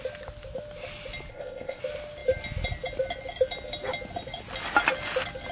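Bells on a flock of sheep tinkling faintly and unevenly, several small rings a second. Short rustles come about a second in and again near the end.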